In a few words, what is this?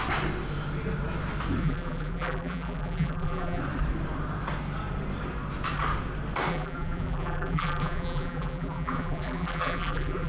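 construction work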